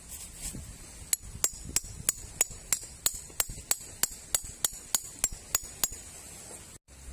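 Metal peg hammer driving a tent peg into the ground: a steady run of about sixteen quick strikes, roughly three a second, each with a short metallic ring.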